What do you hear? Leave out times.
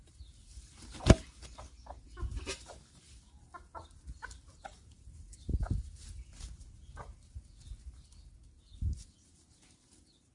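Backyard hens clucking softly among themselves while pecking at food.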